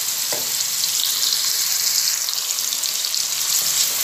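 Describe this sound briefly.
Sliced onions frying in oil in a kadai: a faint, steady sizzle with small crackles as they turn light pink. A wooden spoon stirs them now and then.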